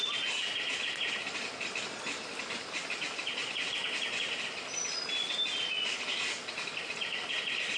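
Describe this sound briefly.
Insects trilling in a dense, finely pulsed chorus that runs in long stretches with brief breaks, with a few short, high bird chirps scattered through it.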